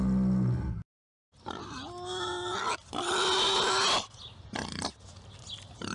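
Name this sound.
tiger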